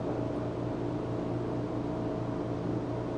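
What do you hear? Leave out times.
Steady machine hum from running aquarium equipment: a low drone with a few held tones over a soft hiss.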